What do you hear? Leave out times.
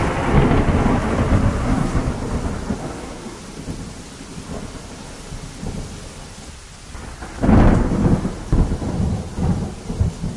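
Thunderstorm: thunder rumbling and rolling continuously over steady rain.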